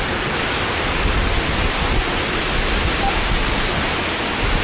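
Steady rain falling on wet ground, an even hiss, with a faint short beep about three seconds in.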